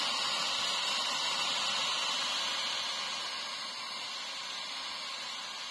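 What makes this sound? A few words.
hair dryer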